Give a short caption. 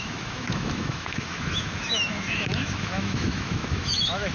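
Open-field ambience with birds chirping and calling throughout.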